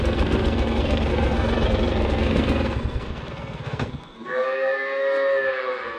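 Husqvarna enduro dirt bike engine running at low revs, then easing off a little past halfway. About four seconds in, a cow moos once, a long call about two seconds long that rises and falls in pitch.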